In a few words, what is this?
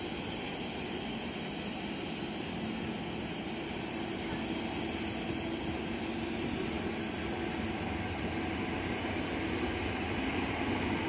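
train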